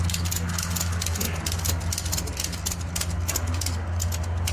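Ratchet strap on a pole tent's side-pole pull being cranked by hand, its pawl clicking at about three or four clicks a second, often in quick pairs, as the strap is tightened to pull the pole vertical.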